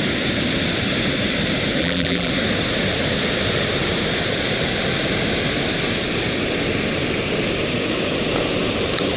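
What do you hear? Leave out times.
Mountain waterfall cascading over rocks.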